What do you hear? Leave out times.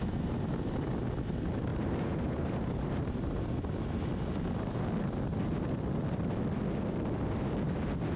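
Heavy wind rush on the microphone over the steady drone of a Suzuki GSX1300R Hayabusa's inline-four engine cruising on a motorway.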